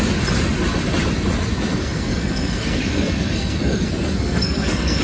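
Freight train cars rolling past a grade crossing: the steady low rumble and clatter of steel wheels on the rails as covered hoppers go by.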